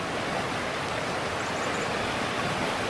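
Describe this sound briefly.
Floodwater of the swollen Calapooia River rushing steadily through the trees and along a roadside ditch, in a continuous, even sound.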